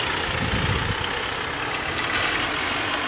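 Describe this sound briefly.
A road vehicle passing by.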